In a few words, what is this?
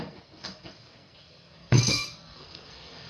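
blender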